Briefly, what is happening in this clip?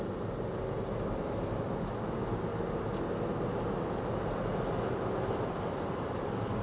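Inside the cabin, a 2010 Ford Flex's twin-turbo V6 pulls away from a standstill.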